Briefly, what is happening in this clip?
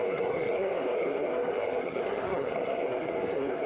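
Aprilia SportCity scooter's engine running steadily while riding along, with a few short clicks and rattles in the latter part.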